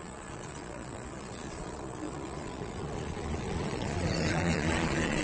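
Road traffic: a passing vehicle that grows louder over the second half, with people's voices near the end.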